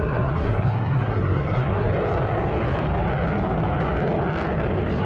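F-35 fighter jet's single Pratt & Whitney F135 engine running in afterburner during a flyby: a loud, steady jet roar, heaviest in the low rumble.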